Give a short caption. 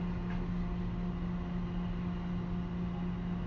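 JR West 223 series 3000 electric multiple unit standing at a platform with its equipment running: a steady electrical hum on one low tone with a fainter tone above it, unchanging in pitch, so the train is not moving.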